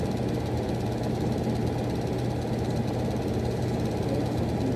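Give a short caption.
Miller E2 furnace running: a steady low hum with a fine, rough rattle under it, unchanging throughout.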